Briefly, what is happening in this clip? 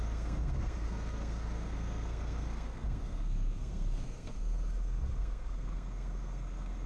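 Mazda T4000 truck's engine running and revving as the truck moves off slowly, heard from inside the cab.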